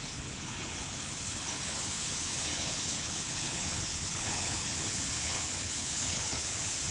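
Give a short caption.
Steam-hauled train running into the station.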